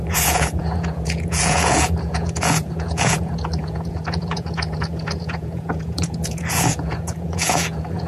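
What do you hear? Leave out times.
Close-up eating sounds: a person chewing and slurping spicy instant ramyeon noodles, with several short, louder slurps standing out, over a faint steady low hum.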